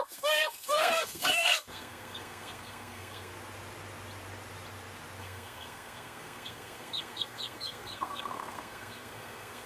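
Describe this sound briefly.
A broody hen giving loud clucking calls in bursts as a hand touches her.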